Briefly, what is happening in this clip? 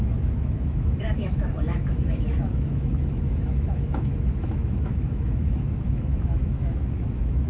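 Steady low rumble of an Airbus A330 cabin in flight during the descent, heard from a passenger seat.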